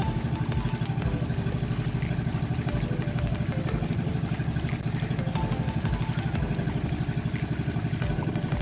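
Engine of a motorised outrigger boat (bangka) running steadily under way, with a fast, even putter.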